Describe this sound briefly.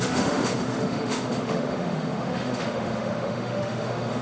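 Baxter and Sons traction elevator car riding upward, heard from inside the cab: a steady hum and running rumble.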